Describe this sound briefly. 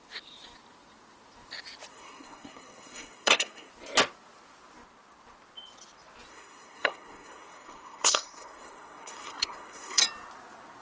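Scattered metal clicks and clinks from the parts of an HMV portable gramophone being handled, including the chrome soundbox and the winding crank.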